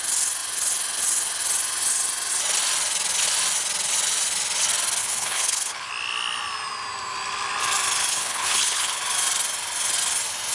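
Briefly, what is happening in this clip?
A benchtop belt sander fitted with a coarse 24-grit belt grinding a laminated hickory axe handle.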